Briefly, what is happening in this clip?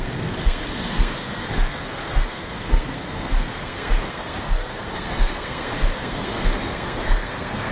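Small waves washing and breaking at a sandy shoreline, with wind buffeting the microphone.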